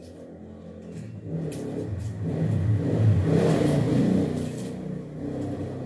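Engine of a passing motor vehicle, a low rumble that swells to its loudest about three and a half seconds in and then fades away.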